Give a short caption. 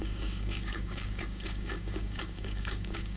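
Close-miked eating of chow mein noodles.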